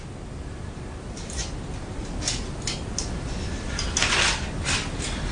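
Tinfoil lining a paint roller tray crinkling under a hand, with scattered light clicks from a small paint tin being handled as paint is poured; the crinkling is densest about four seconds in.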